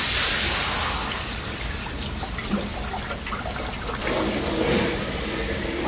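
Fresh cream poured from two cartons into a hot wok, hissing and sizzling as it hits the hot metal. The hiss starts suddenly, eases off, then swells again about four seconds in.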